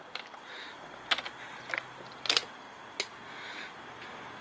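Thin plastic water bottle crackling in a handful of sharp, irregular clicks as it is gripped and squeezed during drinking, with a few soft breathy puffs between them.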